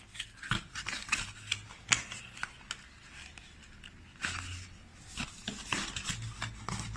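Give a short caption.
Cardboard watch box handled and opened by hand: scraping, rustling and small knocks of paperboard as an inner box is slid out of the outer sleeve.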